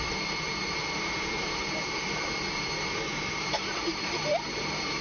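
Steady engine noise inside the cabin of a McDonnell Douglas MD-90 taxiing, its rear-mounted IAE V2500 turbofans running near idle: an even rushing hum with a thin steady whine on top.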